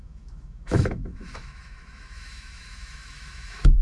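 PVC vent pipe being pushed up through a hole in a wall's top plate: a knock about a second in, a steady scraping as the pipe slides through, then a loud thump as it stops near the end.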